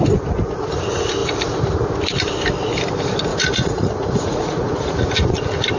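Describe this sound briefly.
Scattered handling clicks and light scrapes as a small LED work light and its cable are turned over in the hands, over a steady low background noise.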